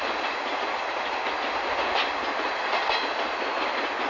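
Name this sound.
train wheels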